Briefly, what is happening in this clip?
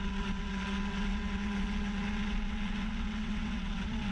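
Onboard sound of a shifter kart's two-stroke engine running at high revs. Its pitch holds steady for long stretches.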